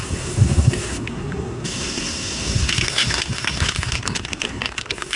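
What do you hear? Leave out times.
Aerosol spray paint cans hissing in spurts as paint is sprayed onto water.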